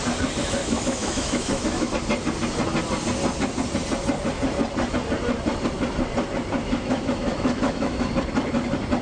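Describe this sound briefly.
Narrow-gauge steam locomotive running slowly with a regular rhythmic chuffing and wheel clatter on the rails.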